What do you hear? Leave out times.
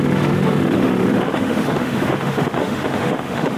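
Kawasaki Vulcan 800's V-twin running under way through Vance & Hines Straight Shots exhausts with the baffle plugs removed.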